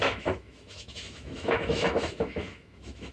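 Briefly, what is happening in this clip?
Irregular knocks, scrapes and rustles from handling painting materials and a handheld phone, with a few louder clusters of clatter.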